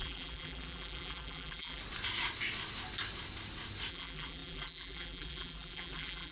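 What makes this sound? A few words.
baby feeding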